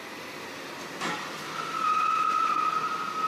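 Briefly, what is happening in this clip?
A tow truck's flatbed loading gear. There is a single knock.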